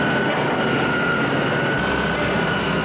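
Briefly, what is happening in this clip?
Truck-mounted pump running steadily to pump floodwater out of a flooded basement, a loud, even running noise with a steady high whine on top.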